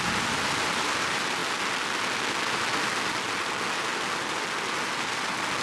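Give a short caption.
Heavy rain falling: a steady, dense hiss that holds even throughout.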